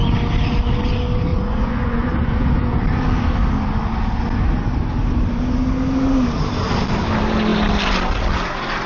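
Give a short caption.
Turbo-diesel pickup truck engine running hard in a drag race.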